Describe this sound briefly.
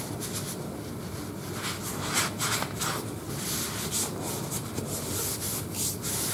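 A cloth rag rubbing along a Mossberg 590 Shockwave shotgun barrel in quick, irregular wiping strokes, a faint soft swishing, as the Ballistol and loosened surface rust are wiped off after brushing.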